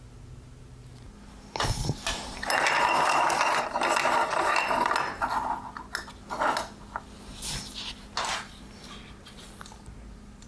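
Thin black sheet-metal LED mounting brackets being handled and set down on a wooden bench. About one and a half seconds in comes a busy stretch of clattering and scraping metal, then a few scattered knocks as the plates are lined up.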